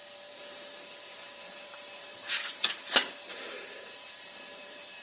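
Steady low hum and hiss, with a few short clicks and rustles about two and a half to three seconds in, the last the loudest.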